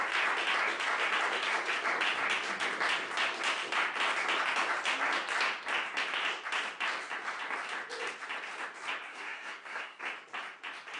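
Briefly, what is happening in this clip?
Small audience applauding.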